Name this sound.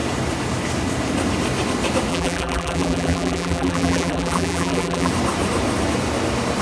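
pencil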